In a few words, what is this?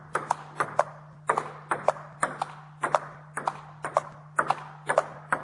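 table tennis ball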